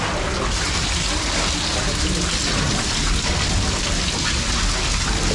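Steady rain falling, the hiss of drops thickening about half a second in.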